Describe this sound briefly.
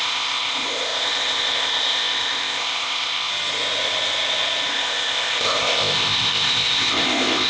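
Electric belt grinder running with a steel tube held against the moving belt: a steady grinding hiss whose level shifts up and down a few times.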